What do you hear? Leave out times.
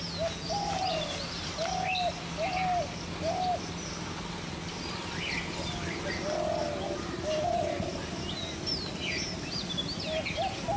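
Birds calling: one bird repeats short, low notes that each rise and fall, in runs of three or four, while smaller birds chirp at a higher pitch.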